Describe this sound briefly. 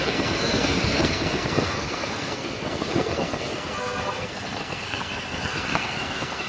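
Diesel engine and road noise of city traffic around a Scania multi-axle coach, steady throughout. Short vehicle horn toots cut in a few times.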